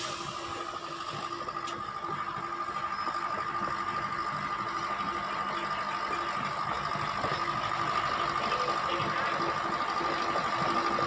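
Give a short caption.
Dump truck's diesel engine running raised to drive the tipper hydraulics as the loaded bed lifts, with a steady high whine over the engine note.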